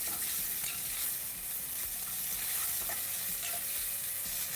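Chopped red onion with green chili and ginger paste sizzling in hot oil in a non-stick pan, stirred with a spatula that scrapes and knocks against the pan, sharpest near the end.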